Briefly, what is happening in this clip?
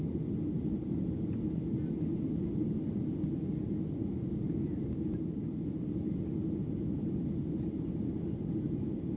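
Steady low engine and airflow roar heard inside the cabin of a Boeing 737-700, from its CFM56-7B turbofans, as the airliner climbs out after takeoff.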